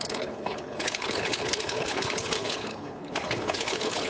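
A heavy London hire bike with a front carrier rack clattering down a flight of stone steps: a fast, uneven run of knocks and rattles as the wheels drop from step to step.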